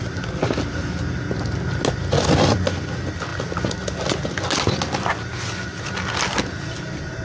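Cardboard shipping box being cut open and handled with a knife: irregular scrapes, crackles and clicks of cardboard and packing tape, over a steady low background hum. Near the end a plastic bag of parts rustles as it is lifted out.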